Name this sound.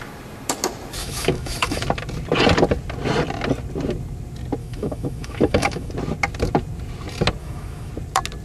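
handling noise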